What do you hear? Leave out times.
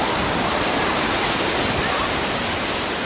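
Steady, even rush of ocean surf, waves washing without any distinct breaks or other sounds.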